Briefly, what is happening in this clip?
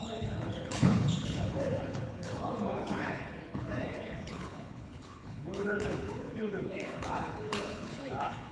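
Badminton rackets striking shuttlecocks.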